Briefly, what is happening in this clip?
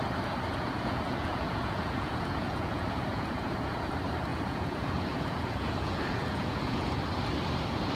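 Steady, deep outdoor noise of breaking ocean surf and wind, with no distinct events.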